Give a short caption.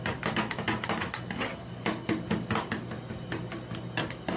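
Metal spatulas tapping, chopping and scraping ice cream on the frozen steel plate of a rolled-ice-cream pan, with a steady low hum underneath.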